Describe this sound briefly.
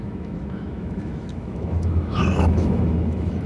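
Steady low rumble of a Shinkansen bullet train, heard from inside the passenger cabin.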